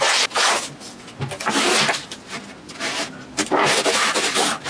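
Strips of blue painter's tape being laid and rubbed down by hand onto a wooden board: a couple of quick brushing strokes near the start, then a longer spell of rubbing toward the end.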